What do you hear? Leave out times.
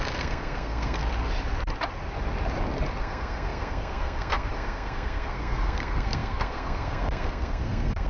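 Riding noise from a bicycle-mounted action camera: wind rumbling on the microphone over the steady noise of city traffic, with a few sharp clicks.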